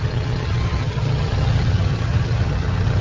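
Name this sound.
tractor engine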